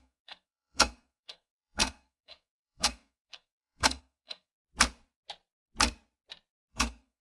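A clock ticking: a louder tick about once a second, each followed half a second later by a softer tock, stopping near the end.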